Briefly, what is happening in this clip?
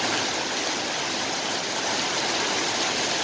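Heavy rain pouring steadily onto a paved street, a continuous hiss.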